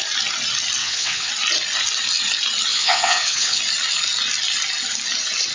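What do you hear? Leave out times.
Cooking oil sizzling steadily in a non-stick frying pan as cashew nuts fry in it with tomato masala: an even, hissing crackle.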